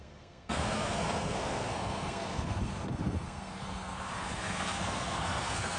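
Steady rushing noise of wind and drizzle outdoors, cutting in abruptly just under a second in. A faint low hum runs through the middle.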